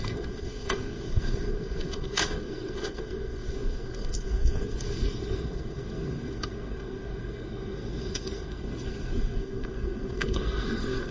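Clicks and light clatter of a 3.5-inch floppy drive being handled and set down on top of a CD-ROM drive, with a sharp click about two and a half seconds in, over a steady low hum.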